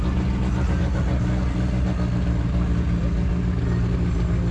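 Car engine idling steadily with an even, low-pitched note, from a black Chevrolet Chevette drag car waiting at the start line.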